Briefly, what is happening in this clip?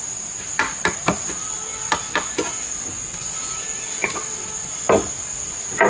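Hammer striking solid timber beams in irregular knocks, some in quick runs and some alone, with pauses between. A steady high insect drone runs underneath.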